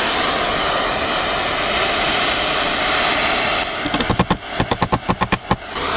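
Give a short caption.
Hand-held propane torch flame running steadily, heating rusted bolts to loosen them.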